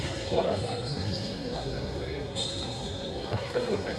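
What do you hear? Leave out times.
A basketball game in a large echoing gym: a ball bouncing on the hardwood court amid players' voices, with several short high squeaks scattered through.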